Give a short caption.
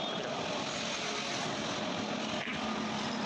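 A steady mechanical drone.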